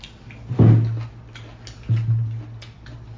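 Eating at the table: soft clicks of chopsticks against a bowl and chewing, with two short low closed-mouth hums, one about half a second in and another past the middle.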